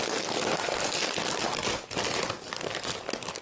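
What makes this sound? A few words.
chip bag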